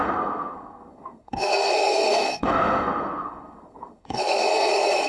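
Three slow, rasping breaths about three seconds apart, each a hissing breath with a whistling edge that stops sharply, followed by a rush of air that fades away.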